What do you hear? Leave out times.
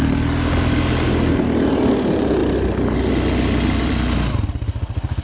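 Snowmobile engine running under way across snow, its revs rising and falling.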